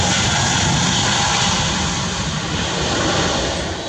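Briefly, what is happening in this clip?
Airbus A320neo's Pratt & Whitney PW1127G geared turbofan engines at takeoff thrust during the takeoff roll.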